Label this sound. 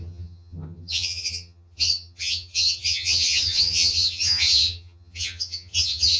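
lovebird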